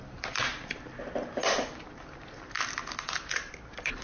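Snow crab leg shells cracking and snapping as they are broken open by hand: a handful of sharp cracks, the loudest about one and a half seconds in.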